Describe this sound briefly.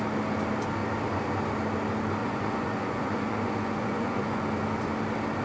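Tractor engine running steadily, heard through the cab.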